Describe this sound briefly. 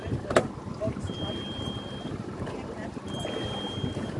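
A boat's motor running steadily under way, with wind on the microphone and water rushing past the hull.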